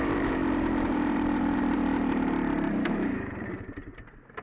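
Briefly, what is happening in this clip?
Two-stroke dirt bike engine coasting down from speed and running steadily.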